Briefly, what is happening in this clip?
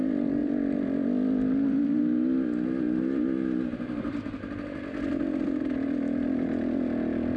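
A vehicle engine running hard under load, its pitch rising and falling with the throttle and easing off briefly several times.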